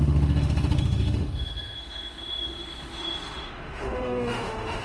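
A motor vehicle engine running close by with a fast, low pulsing, which drops away about one and a half seconds in. A thin, steady, high whine lingers for about two seconds after, and a voice starts near the end.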